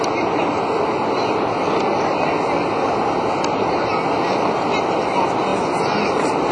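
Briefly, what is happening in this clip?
Steady, indistinct chatter of a large crowd, many voices talking at once with no single voice standing out.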